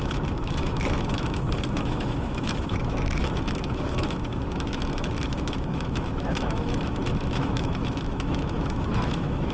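Car driving in light rain, heard from inside the cabin: a steady low road-and-engine rumble with raindrops ticking on the windshield and roof.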